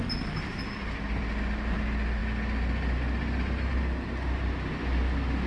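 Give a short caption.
Street traffic: a large motor vehicle running close by with a deep, steady rumble.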